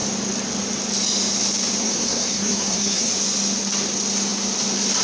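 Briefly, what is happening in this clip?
Workshop ambience: a steady machine hum under a constant high hiss.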